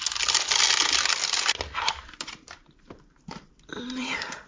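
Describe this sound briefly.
Dry cat kibble rattling in a plastic automatic cat feeder's hopper as it is tipped and poured.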